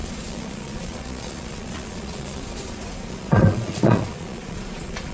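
Steady low kitchen hum, broken by two dull thumps about half a second apart about three seconds in, and a lighter knock near the end.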